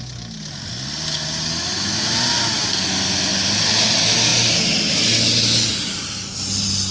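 A short-wheelbase 4x4 off-roader's engine revving up and down as it drives through deep mud ruts, then pulling more steadily, with a rush of tyre and mud noise about four and a half seconds in.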